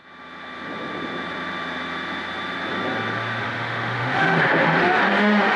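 Renault Clio R3 rally car's 2.0-litre four-cylinder engine heard from inside the cockpit, fading in and running at steady revs, then revving higher and getting louder about four seconds in.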